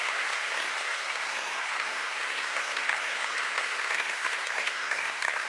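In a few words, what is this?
applause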